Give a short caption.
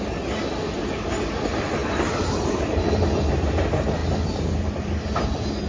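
Freight train of tank cars rolling past at close range.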